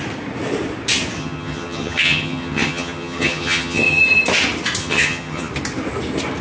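Scattered clicks and knocks of a metal-framed glass door being handled and walked through, with a brief high squeak about four seconds in.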